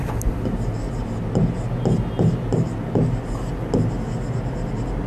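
Someone writing by hand: a run of short scratching strokes, most of them between about a second and a half and four seconds in.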